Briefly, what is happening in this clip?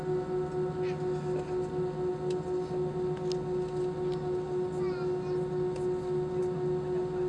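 Airbus A321 cabin drone while taxiing, its jet engines running steadily at idle: one strong held hum with fainter steady tones above it and a few faint clicks.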